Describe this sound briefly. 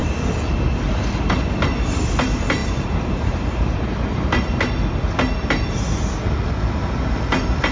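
InterCity 125 Mark 3 coaches rolling slowly past on departure, the wheels clicking over rail joints.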